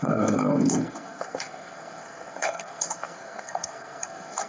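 Small clicks and taps of a metal anti-stringing teeth plate being set into a plastic PA7 cashbox while its spring-loaded pusher plate is held back, a handful of separate clicks spread through the few seconds. A brief, louder, muffled low sound comes just after the start.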